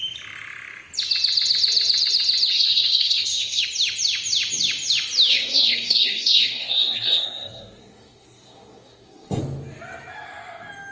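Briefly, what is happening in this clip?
Domestic canary singing.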